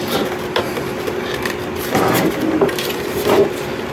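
Light clicks and handling rattle of hard plastic parts as a fan's clip mount is screwed onto its back, with one sharper click about three-quarters of a second in.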